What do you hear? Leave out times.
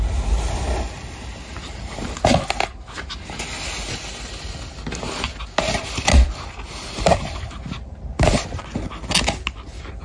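Pomeranian chewing and biting an empty cardboard kitchen-roll tube: irregular scratching and crunching of cardboard with scattered sharp crackles.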